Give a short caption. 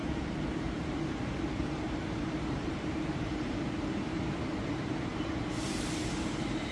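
Electric underground commuter train on line L7 at the platform: a steady hum.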